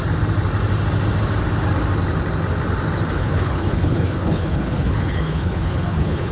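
Heavy-haul Scania truck's diesel engine running steadily as it pulls a massive oversize load at walking pace, a constant low hum.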